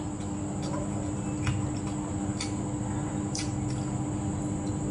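A person eating with chopsticks and a spoon: faint clicks of the utensils and mouth sounds, roughly once a second, over a steady low hum.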